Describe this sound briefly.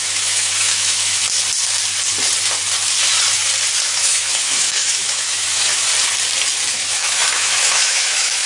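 Beef ribeye steaks sizzling on a hot cast-iron grill pan, a steady hiss with scattered small pops and crackles, freshly laid on to sear.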